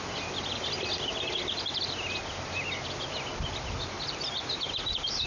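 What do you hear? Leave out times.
Small birds chirping and twittering in quick, repeated short notes.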